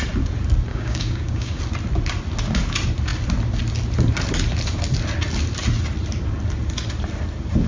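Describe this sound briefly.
Dogs' claws clicking and scuffling on a hard floor as a Finnish Spitz and an American Eskimo puppy tug on a toy: irregular light taps throughout.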